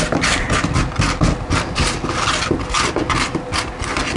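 Hands spreading cut red potatoes, coated in oil and herbs, across a parchment-lined sheet pan: irregular soft knocks and rustles as the pieces are pushed over the paper.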